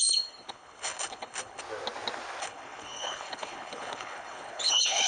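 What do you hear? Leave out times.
Birds calling: a quick burst of chirps.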